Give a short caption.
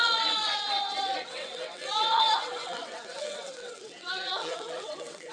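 A person's high-pitched wailing cries, four drawn-out cries that often fall in pitch, over low murmuring voices.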